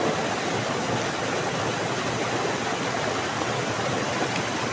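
Steady, even rushing of a stream's water.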